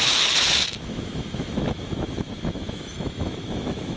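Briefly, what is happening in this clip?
Wind buffeting the microphone of a camera on a moving motorcycle in traffic.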